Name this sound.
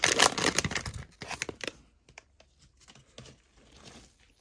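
plastic wrapper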